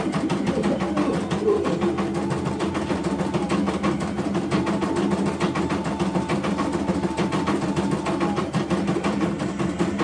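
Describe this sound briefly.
CNY E900 computerized embroidery machine stitching a design, its needle running in rapid, even strokes with a steady motor hum.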